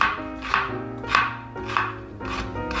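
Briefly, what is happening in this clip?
Kitchen knife dicing an onion on a cutting board.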